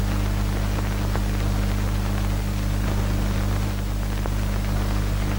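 Steady low hum with faint hiss and a few faint clicks: the background noise of an old film soundtrack.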